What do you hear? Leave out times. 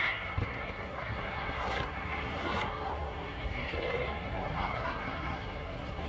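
Scattered shouts from players and spectators echoing in a large indoor sports dome, over a steady low rumble, with a few sharp thumps.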